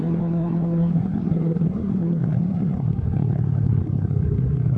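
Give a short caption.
Kawasaki Ninja 250 carbureted parallel-twin motorcycle engine running steadily while riding along.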